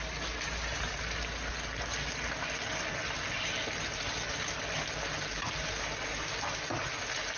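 Turkey strips, onion and carrot frying in plenty of oil in a frying pan, a steady sizzle. A few sharp clicks of a metal spoon against the pan as it is stirred.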